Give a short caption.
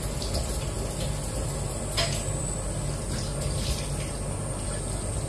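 Steady, low hiss of water, with a few faint clicks.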